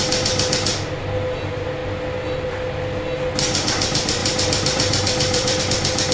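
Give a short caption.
Intracorporeal lithotripter probe breaking up a urinary stone, firing in three bursts of rapid, even clicking.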